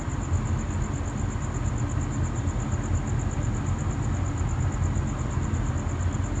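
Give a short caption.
Outdoor night ambience.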